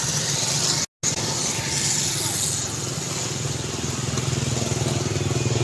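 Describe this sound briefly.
Steady low hum of a motor vehicle engine running in the background.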